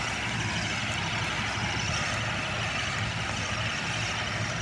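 Combine harvester working, its engine and threshing gear making a steady drone with no change in pitch.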